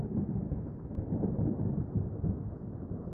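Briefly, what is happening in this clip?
Thunder.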